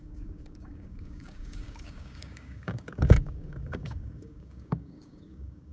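Open-boat ambience: a faint steady low hum, broken by a few sudden sharp noises, with the loudest cluster about three seconds in.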